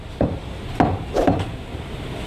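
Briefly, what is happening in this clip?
Heavy butcher's cleaver chopping goat meat on a wooden tree-stump block: about eight sharp chops at uneven intervals.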